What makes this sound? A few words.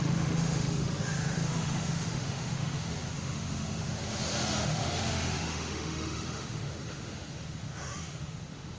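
engine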